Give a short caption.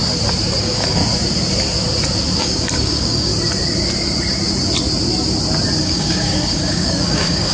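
Steady high-pitched drone of insects, with a few short sharp clicks scattered through it.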